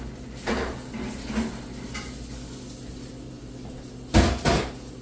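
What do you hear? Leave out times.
Pans and metal cooking utensils clattering on a stovetop.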